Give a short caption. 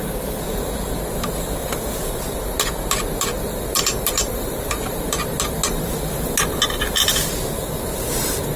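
Irregular light clicks and clinks of small metal parts being handled, about fifteen in all.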